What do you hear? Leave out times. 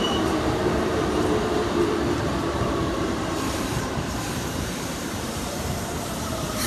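A Keikyu 600-series eight-car electric train pulling out of the station and accelerating past. Its traction motors whine in several gliding tones that rise and fall as the cars go by, over a steady rumble and the clack of wheels on rail joints.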